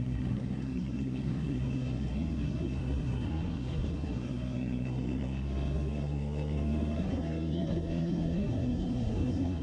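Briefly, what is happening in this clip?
Honda CB750 K0's air-cooled inline-four running through a Delkevic stainless 4-into-1 exhaust with a megaphone silencer, heard from the rider's seat on the move.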